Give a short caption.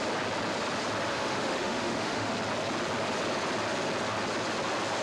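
Helicopter engine and rotor running steadily, a loud continuous noisy drone.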